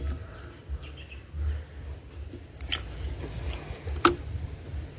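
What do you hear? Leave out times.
Low rumble of wind and handling on a body-worn microphone, with three sharp clicks from the fishing tackle as the rod is cast and worked.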